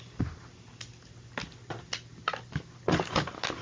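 Hands handling a toy and a cardboard box: scattered light taps and clicks, with a few louder knocks near the end.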